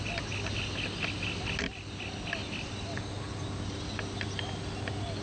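Rural pond-side ambience: a rapid, evenly pulsing high-pitched chirping that stops about two seconds in, at a single sharp click. After that come scattered short chirps and faint calls over a low steady hum.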